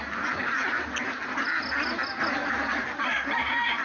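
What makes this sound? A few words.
duck flock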